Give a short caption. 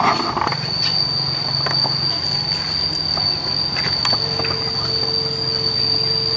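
Insects droning in one steady, high-pitched note, with scattered light clicks and taps.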